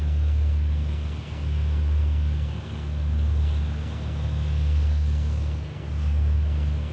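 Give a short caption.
A boat's engine, heard from on board, running with a steady low drone that throbs in an even beat.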